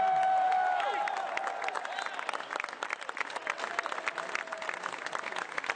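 Audience applauding, a dense patter of many hands clapping, with one long held shout of approval from a single voice in the first second or so.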